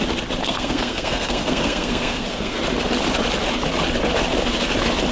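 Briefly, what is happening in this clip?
Mountain bike rolling along a forest trail.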